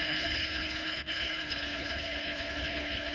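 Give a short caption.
Radical SR3-RSX race car engine heard from the cockpit under racing load.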